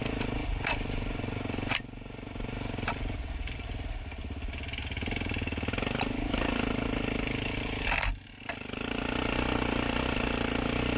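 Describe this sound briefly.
Quad (ATV) engine running steadily while riding a rough dirt trail through brush, broken by several sharp knocks and clatter.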